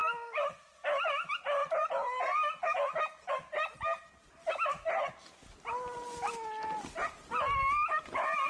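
Several beagles baying in overlapping voices, a run of short yelping calls with a longer drawn-out bawl about five and a half seconds in. This is the cry rabbit hounds give while on a rabbit's scent.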